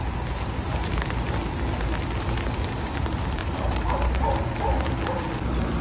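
Rain falling on an open umbrella overhead, scattered drops ticking over a steady low rumble.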